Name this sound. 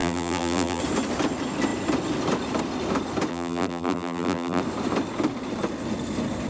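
steam train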